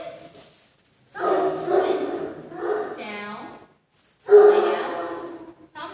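A young German Shepherd vocalizing in long, drawn-out pitched calls: three in a row after a short one at the start, the middle one dipping low in pitch and rising again, the last one the loudest.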